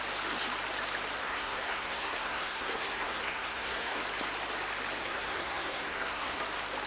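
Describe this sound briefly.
Steady rush of running water from a creek, with a few faint brief clicks scattered through.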